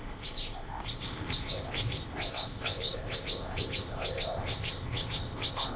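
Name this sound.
bird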